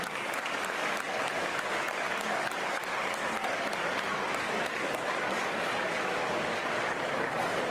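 Crowd of spectators applauding: many hands clapping at a steady level, with voices mixed in.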